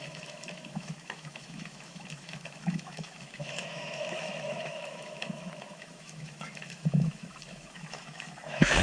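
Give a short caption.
Underwater ambience picked up by a camera submerged on a dive line: scattered clicks and crackles over a low rumble.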